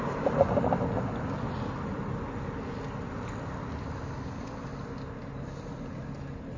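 Street traffic: a car passes close by and its noise is loudest about half a second in, then fades to a steady city hum.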